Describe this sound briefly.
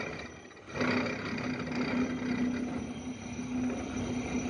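Milling machine running, its toothed disc cutter cutting tooth slots into a steel dog clutch: a steady metal-cutting chatter over the machine's running noise.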